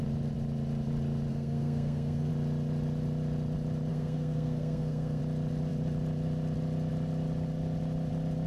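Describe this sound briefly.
Yamaha YZF-R1's crossplane inline-four through a MIVV carbon exhaust, heard onboard while riding at a steady cruise.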